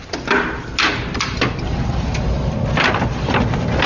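A sliding glass door being unlatched and rolled open on its metal track: several sharp clicks and knocks, with a low rolling rumble building from about halfway and a louder knock near the end.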